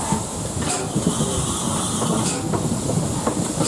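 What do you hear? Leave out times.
LMS Coronation Class 4-6-2 steam locomotive moving slowly.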